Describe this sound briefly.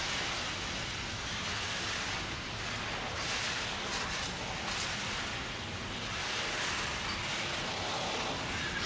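A locomotive running close by: a steady low hum under a loud rushing noise, with short irregular surges.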